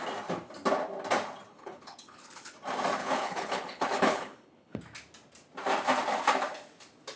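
Dishes and cutlery clattering, in three bouts of a second or two each.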